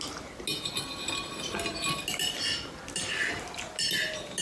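A metal fork clinking and scraping against a china plate while scooping up risotto. There is a run of light clinks, with two sharper, ringing clinks near the end.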